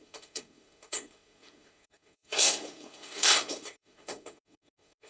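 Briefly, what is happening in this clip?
Plastic panels and corner connectors of a DIY cube wardrobe being handled and fitted together: scattered clicks, knocks and short scraping rustles.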